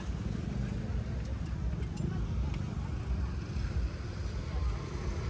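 Busy street ambience: background crowd chatter and passing cars and motorbikes over a heavy, steady low rumble.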